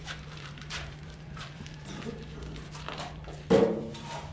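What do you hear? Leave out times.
Chunks of stone and broken masonry rubble clattering and thudding as they are dumped onto a rubble pile, in several bursts.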